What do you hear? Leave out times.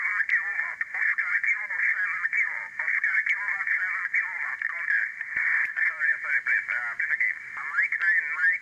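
Single-sideband amateur radio voices on the 20-metre band, received by an RTL-SDR and played through the Vivid Unit's small internal speaker: thin and tinny, with no bass or mid-range, over a light band hiss.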